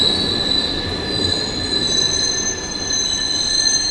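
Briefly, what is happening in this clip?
Glasgow Subway train pulling into the platform: a low rumble.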